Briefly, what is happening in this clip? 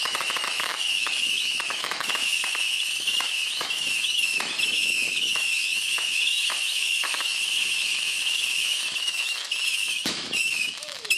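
Fireworks going off: dense, rapid crackling pops over a steady high-pitched tone.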